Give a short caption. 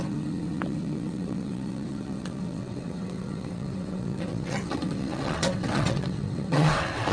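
An industrial overlock (serger) machine's motor hums steadily.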